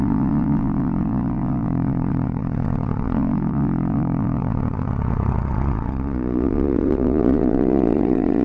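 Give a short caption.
2019 KTM 690 SMC R's single-cylinder engine breathing through an Arrow Thunder slip-on exhaust with its dB killer fitted, heard while riding.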